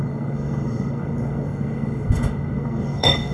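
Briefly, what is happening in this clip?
Metal spoon scraping and clinking in a white ceramic bowl while someone eats, over a steady low hum.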